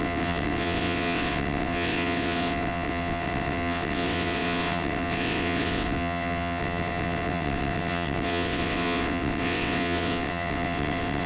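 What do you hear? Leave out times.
HP Designjet 815mfp wide-format inkjet printer printing: a steady motor and fan hum.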